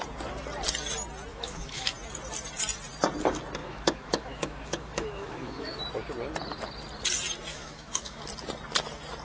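Small metal jewellery, fine chains and rings, being handled so that it clinks and jingles in a run of light, irregular clicks.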